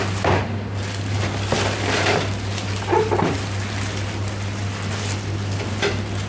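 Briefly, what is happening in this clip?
Clear plastic bag crinkling and rustling as it is pulled off a boxed exhaust fan, with a few sharp crinkles and knocks.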